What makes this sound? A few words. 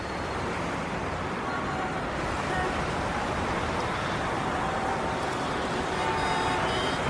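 traffic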